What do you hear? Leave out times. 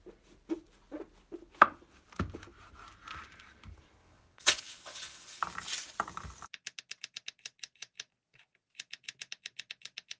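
A chef's knife cutting porcini mushrooms on a wooden chopping board.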